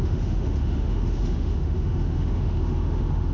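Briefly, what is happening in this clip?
Tecnam light aircraft's piston engine and propeller running at low power, a steady drone heard from inside the cockpit as the plane rolls along the runway.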